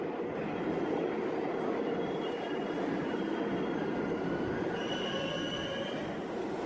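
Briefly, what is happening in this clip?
Budd R32 subway train running into an underground station: a loud, steady rush and rumble of steel wheels on rail.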